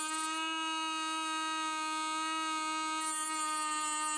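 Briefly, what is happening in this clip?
Hand-held electric mini drill running at a steady speed with a loud high whine, drilling into a clear plastic tube.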